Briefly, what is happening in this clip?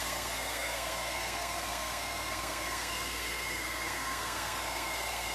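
Hand-held hair dryer running steadily on a high setting, a loud even rush of air with a steady high whine from its motor.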